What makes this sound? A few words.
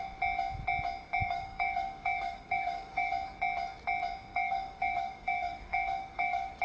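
crossing bell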